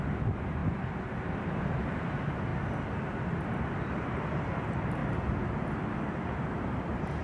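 British Airways Boeing 747-400's four Rolls-Royce RB211 jet engines, a steady deep jet noise as the airliner rolls out along the runway just after touchdown.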